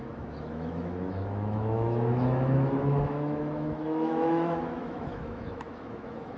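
A motor vehicle's engine running close by, its pitch rising slowly as it accelerates, loudest around the middle.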